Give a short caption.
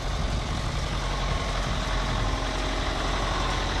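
Iveco 65.10 truck's 4,570 cc diesel engine idling steadily.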